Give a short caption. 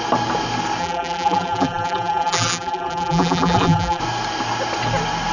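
Steel square tubing being handled and set on a steel frame and workbench.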